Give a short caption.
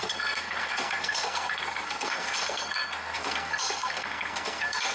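Nordmeyer GTB-2000 cable percussive drilling rig at work: a steady engine hum under continual metallic clinking and rattling from the rig's drilling gear.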